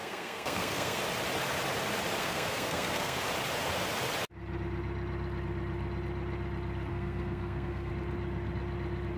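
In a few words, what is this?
boat engine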